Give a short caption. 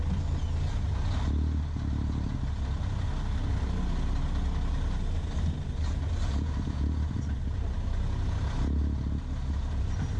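Nissan Diesel PF6TB engine of a Tadano GT550E truck crane, heard from inside the cab as the crane is driven along the road: a loud, steady low diesel drone whose note shifts a few times.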